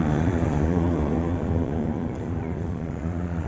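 Honda motor scooter's single-cylinder engine running steadily at low revs.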